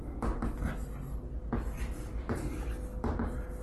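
Chalk writing on a chalkboard: faint, irregular scratches and taps of the chalk strokes.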